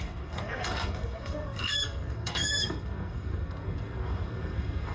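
Chicken squawks: a short rising call about two seconds in, then a longer held, high-pitched squawk just after it.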